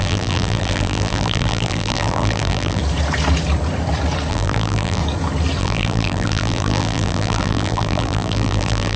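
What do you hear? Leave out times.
Water running steadily from a kitchen tap into a sink.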